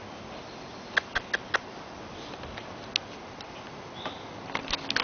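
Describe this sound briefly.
Scattered sharp clicks over a low outdoor background.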